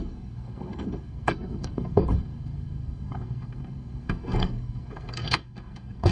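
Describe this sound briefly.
Footsteps and the clicks and knocks of handling at a front door, over a low steady hum.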